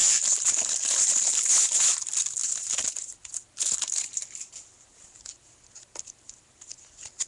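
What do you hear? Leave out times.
Panini Certified hockey card pack being torn open.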